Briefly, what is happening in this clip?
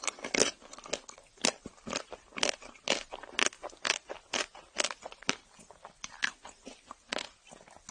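Close-miked eating: biting and chewing a chocolate-coated bar. The hard chocolate shell cracks with many sharp crunches and crackles, in clusters between quieter stretches of chewing.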